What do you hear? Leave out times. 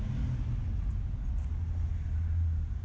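Busy city road traffic with cars and vans going past, heard as a steady low rumble.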